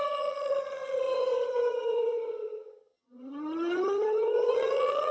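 Outdoor tornado warning siren wailing: its tone slides down in pitch, cuts out for a moment a little past halfway, then winds back up to full pitch near the end.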